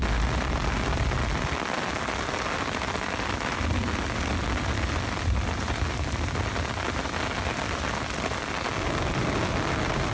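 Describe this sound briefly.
Heavy rain pouring on a car, heard from inside as a steady hiss.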